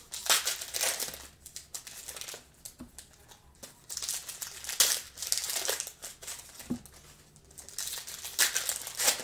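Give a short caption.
Plastic wrapping of trading-card boxes and packs crinkling and rustling in short irregular spells as the packs are handled and taken out of the boxes.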